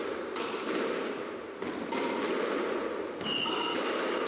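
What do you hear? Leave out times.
Squash ball being hit around a squash court.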